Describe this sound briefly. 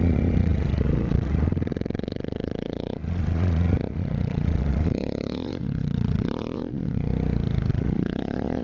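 Honda Grom's small single-cylinder four-stroke engine running on a dirt trail, holding a steady note in stretches and easing off between them, with clattering knocks from the bike jolting over rough ground.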